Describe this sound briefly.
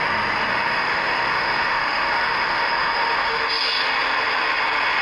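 ACME E444 model electric locomotive's DCC sound decoder playing its running sound as the model creeps along the track: a steady hissing hum with a faint regular pulsing.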